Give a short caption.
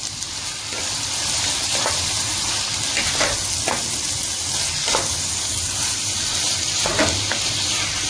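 Diced onions sizzling steadily in butter in a pan.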